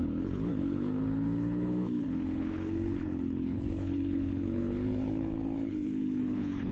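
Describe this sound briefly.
Go-kart's Honda GX270 single-cylinder four-stroke engine running while driving, its pitch rising and falling over and over as the throttle is opened and eased off.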